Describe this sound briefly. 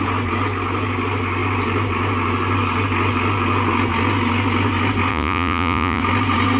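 Hyundai Robex 85A excavator's diesel engine running steadily under hydraulic load while digging soil.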